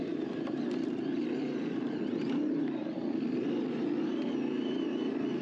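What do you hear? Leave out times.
Traxxas TRX-4 radio-controlled scale crawler truck driving over rock and a leafy dirt trail.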